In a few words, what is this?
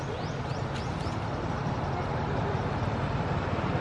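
vehicle engine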